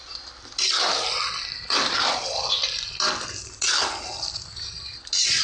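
Steel ladle stirring chicken pieces into masala in a metal kadai: about six sudden scraping strokes against the pan, each fading quickly. The chicken has just gone into the masala.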